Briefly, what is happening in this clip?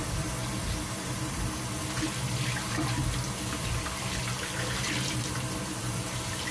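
Kitchen tap running steadily into a glass bowl in a stainless steel sink while hands knead and squeeze seitan dough in the water, washing the starch out.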